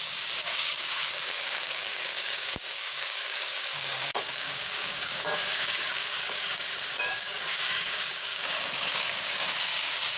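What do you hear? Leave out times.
Food sizzling in hot oil in a cooking pan while it is stirred, with a steady frying hiss and scattered scrapes and clinks of the spoon against the pan.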